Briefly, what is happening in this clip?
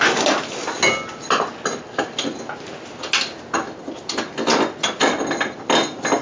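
Irregular clicks, clinks and knocks of metal hardware and a plastic-shell wheel weight being handled and fitted against a lawn tractor's rear wheel rim.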